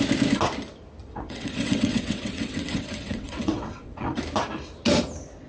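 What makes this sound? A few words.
sewing machine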